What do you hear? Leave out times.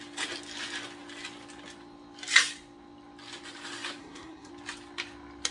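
Nugget ice being scooped by hand from a countertop ice maker's basket and dropped into a plastic tumbler: irregular crunching and rattling.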